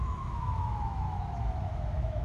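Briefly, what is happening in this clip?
Emergency vehicle siren wailing.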